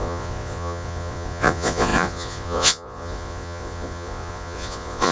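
Small tools being handled at a fly-tying vise: a quick run of light clicks about one and a half seconds in, a sharp click a second later, and a louder clack near the end, over a steady low hum.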